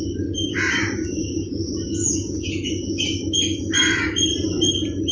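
A crow cawing, two harsh calls about three seconds apart with a couple of fainter ones between, over a repeated high thin chirping and a steady low hum.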